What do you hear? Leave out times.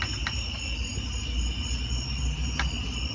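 A steady chorus of night insects chirping.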